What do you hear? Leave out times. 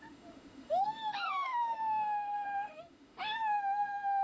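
A Chihuahua howling: a string of long, high howls with short breaks between them.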